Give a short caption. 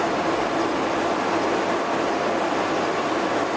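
Gear-cutting machine running steadily as it cuts the teeth of a bronze worm wheel, a continuous mechanical hum with a few steady tones.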